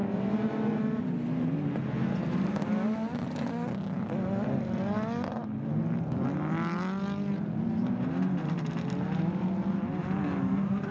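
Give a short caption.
Autocross racing cars' engines revving hard, several at once, their pitch rising and falling again and again as they accelerate, lift and shift through the corners.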